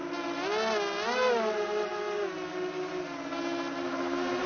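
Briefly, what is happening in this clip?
A multirotor drone's motors and propellers whirring. Several tones keep wavering up and down in pitch as the drone climbs and holds position.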